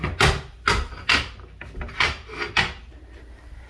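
A run of about seven sharp knocks and clacks at irregular intervals, hard objects being handled and set down, fading out near the end.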